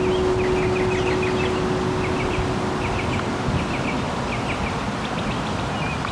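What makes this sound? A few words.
birds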